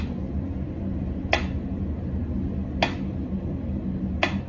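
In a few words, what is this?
metronome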